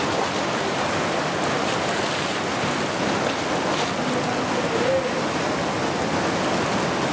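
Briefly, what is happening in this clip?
The Ganga river in flood, fast water rushing with a steady noise.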